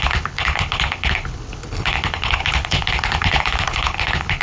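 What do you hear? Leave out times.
Typing on a Keychron Q3 aluminium mechanical keyboard with lubed and filmed Akko CS Crystal linear switches and PBT cherry-profile keycaps.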